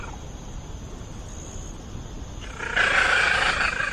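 Leopard cat calling: two harsh, hissing-snarling sounds about three seconds apart, the first fading just after the start and the second lasting over a second from about two and a half seconds in. A low rumble runs between them.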